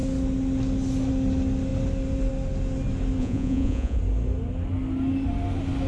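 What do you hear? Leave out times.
Volvo excavator's diesel engine and hydraulics working under load, heard from inside the cab through a bucket-loading cycle.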